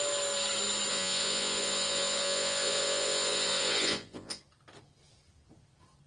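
Cordless drill-driver running steadily for about four seconds, driving a screw into the plastic back cover of a TV. It stops abruptly, with a few sharp clicks.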